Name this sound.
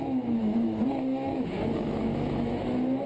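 car engine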